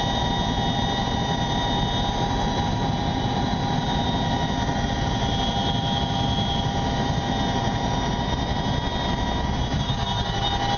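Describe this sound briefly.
Boeing CH-47 Chinook twin-rotor helicopter in flight, heard from on board: a loud, steady din of rotors and engines with a constant high-pitched whine over it.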